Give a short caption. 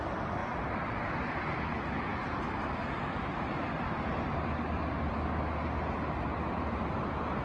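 Steady outdoor rumble of distant engines: a low, shifting hum under a wide hiss.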